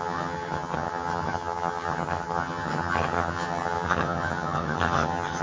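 A flock of geese honking faintly: many short, overlapping calls that go on throughout.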